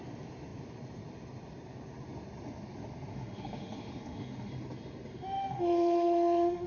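Covered goods wagons of a freight train rolling past with a steady rumble. About five and a half seconds in, a train horn blows one loud blast of about a second, two notes sounded together.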